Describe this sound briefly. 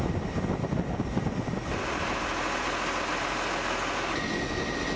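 Vehicle running, with a heavy low rumble.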